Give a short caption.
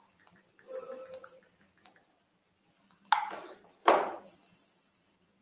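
A few short, non-word sounds from a person at a call microphone, the line dropping to near silence between them: three abrupt ones that fade quickly and a softer one in between.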